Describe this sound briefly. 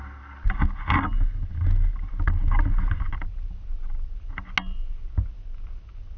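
Handling noise from a camera being picked up and panned by hand.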